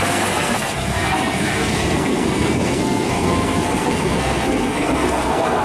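Passenger train carriages rolling past close by on the rails. About half a second in, the sound cuts to an electric commuter train (KRL) rolling past close by with a steady rush of wheel and rail noise.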